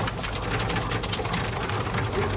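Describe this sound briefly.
Steady hiss of water spraying and splashing on the sea surface alongside a tuna pole-fishing boat, over the boat's low, steady engine hum.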